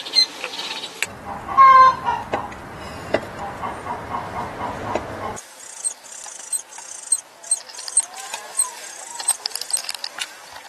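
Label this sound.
scroll saw crank case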